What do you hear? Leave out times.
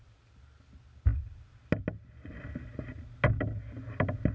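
Kayak paddle strokes: the blades dip and splash in the water.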